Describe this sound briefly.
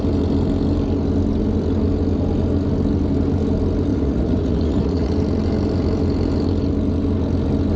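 Sport motorcycle engines idling steadily while stopped.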